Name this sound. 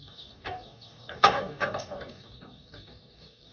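ratchet wrench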